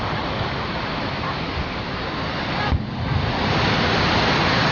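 An aerial firework shell bursts with one sharp boom about three seconds in. Under it runs a steady wash of surf on the beach that swells slightly toward the end.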